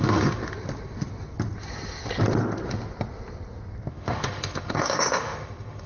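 Screwdriver working at an angle grinder's metal gear head and housing during disassembly: a string of separate metallic clicks and clinks, with a brief thin high ring about five seconds in.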